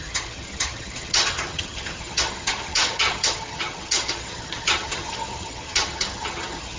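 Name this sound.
clicks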